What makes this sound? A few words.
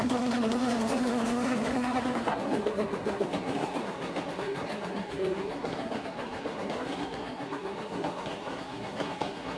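steam train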